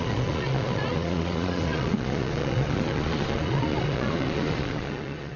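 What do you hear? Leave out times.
Container freight train wagons rolling past at close range.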